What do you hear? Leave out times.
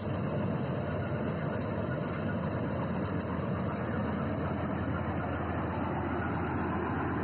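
Combine harvester running while cutting wheat.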